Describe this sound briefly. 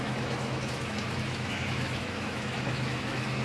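Engine coolant pouring in a steady stream from the radiator drain petcock into a drain pan, running fast with the radiator cap off, as the pan fills up.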